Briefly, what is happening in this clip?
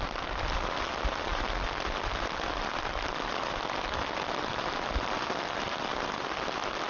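Steady rain falling, an even hiss throughout, with intermittent low rumbles underneath.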